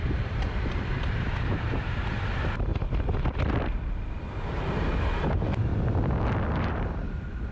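Wind buffeting the microphone of a camera on a moving scooter, with the rumble of engine and tyres on the road underneath. The rush swells about five seconds in and eases near the end.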